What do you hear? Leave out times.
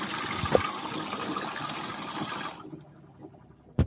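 Spring pull-down faucet spraying water into a stainless steel sink: a steady hiss and splash of the spray on the metal, with three short thumps along the way.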